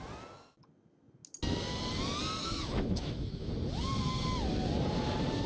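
Racing miniquad's brushless motors and propellers whining, the pitch rising and falling as it flies a roll. The sound fades out under half a second in, drops out for about a second, then comes back and cuts off suddenly at the end.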